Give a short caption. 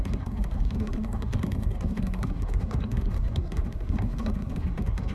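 Continuous fast typing on an FL-Esports OG87 mechanical keyboard fitted with stock FL Silent Grey Snow silent switches, in a foamless injection-molded plastic case on an MDF desk. The keystrokes come as a dense, steady stream of muted thuds with a hollow plastic case resonance.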